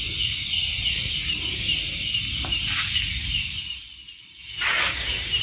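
Night insects, crickets among them, chirping steadily in a high, pulsing chorus over a low rumble, with a brief burst of rustling noise about four and a half seconds in.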